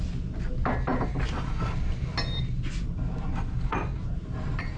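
Dishware clinking and knocking as it is handled, a string of separate sharp clinks with the sharpest about four seconds in, over a steady low rumble.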